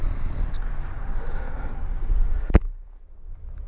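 Rustling and body movement as a person climbs up into the back seat of a 2022 Toyota Tundra double cab. Then a single loud thud of the rear door shutting, after which the outside background noise drops away.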